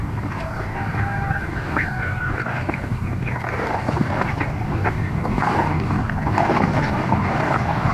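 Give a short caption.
Young Embden goslings and Welsh Harlequin ducklings dabbling and splashing in pond water.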